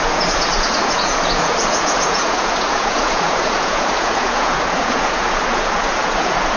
Soundscapes > Nature
A light brook rushing through Fern Canyon in the Redwoods of Northern California. Recorded with a Tascam d-05 field recorder